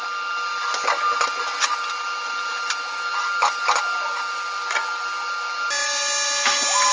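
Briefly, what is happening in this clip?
Syil X7 CNC milling machine humming steadily at standby, with sharp clicks and taps as it is set up at its control panel.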